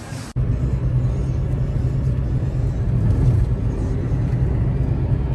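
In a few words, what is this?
rumble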